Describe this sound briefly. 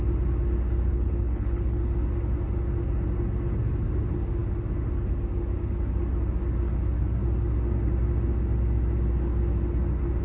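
A car cruising on an interstate highway: a steady low rumble of tyres on the road and the engine running, with no changes.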